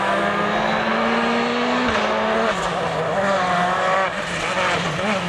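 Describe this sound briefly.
Rally car engine on a gravel stage, revving up and falling back again and again through gear changes and corners.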